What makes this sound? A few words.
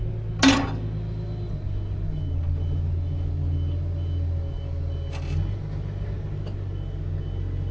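diesel engine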